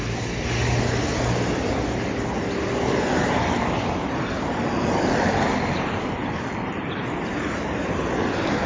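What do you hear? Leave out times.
Steady road and wind noise from a vehicle travelling along a street.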